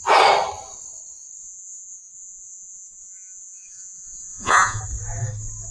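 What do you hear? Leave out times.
A steady high insect trill, typical of crickets, sounds under an otherwise quiet night.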